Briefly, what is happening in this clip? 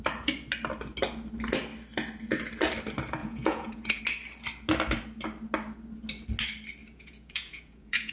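Small screwdriver working the screws out of a spring airsoft pistol: many irregular little clicks and short scraping sounds as the driver turns and the pistol parts are handled, a few clicks standing out louder.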